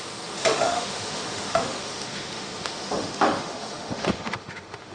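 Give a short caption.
Chopped garlic, onion, green chilli and tomato sizzling as they sauté in oil in a steel pan.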